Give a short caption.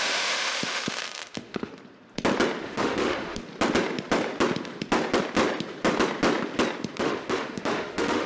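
Geisha 1666 Airforce Display Box, a double compound firework cake, firing: rapid volleys of sharp launch shots and bursting bangs, with a few stretches of dense continuous noise in between.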